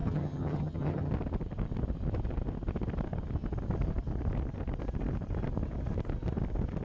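Wind buffeting the microphone of a camera on a moving motorcycle: a dense low rumble that swells and dips rapidly.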